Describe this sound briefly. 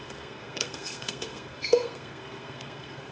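Cooking utensils knocking against a skillet of spaghetti as cream is stirred in: a few light clicks.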